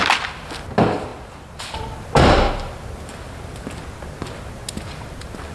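A sharp slap at the start, a smaller knock about half a second in, then a heavy slam about two seconds in, followed by faint ticks and shuffling, as old rubber car floor mats are dropped and handled.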